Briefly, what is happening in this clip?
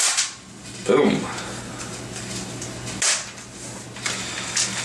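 Plastic snap-fit clips on a Logitech K830 keyboard's case popping loose as the case is pried apart.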